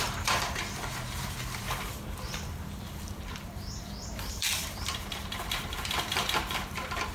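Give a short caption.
Dry sand scraping and pattering in irregular bursts as a toy excavator's plastic bucket digs into it and dumps it.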